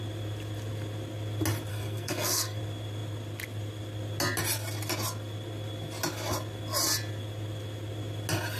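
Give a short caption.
Metal ladle clinking against a glass serving bowl while stirring and scooping chicken and kidney bean soup.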